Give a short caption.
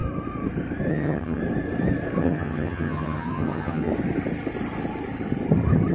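A motorcycle engine running.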